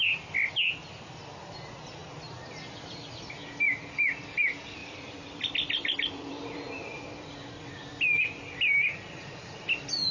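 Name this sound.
bird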